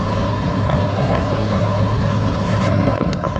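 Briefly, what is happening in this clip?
Tractor engine running steadily under load as it pulls a seed drill through tilled soil.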